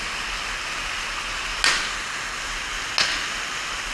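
Three sharp shotgun shots, a little over a second apart, each with a brief ring after it, over the steady rush of a hill stream.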